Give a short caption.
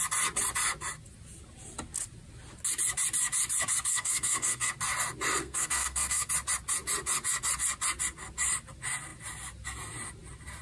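Abrasive strip rubbing against a fountain pen barrel turning in a small lathe.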